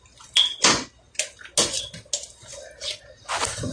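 Snow crab legs being pushed into a pot of seafood-boil liquid: a scattered series of short, sharp knocks and clicks of hard shell against the pot and against other shells, with light wet splashing. The loudest knock comes about a second in.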